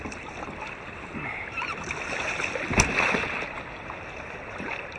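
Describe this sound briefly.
Water slapping and splashing around a fishing kayak during the fight with a big red drum.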